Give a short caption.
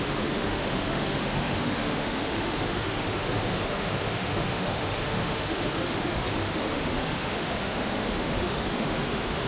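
Waterfall pouring down a rock face, heard from right beside it.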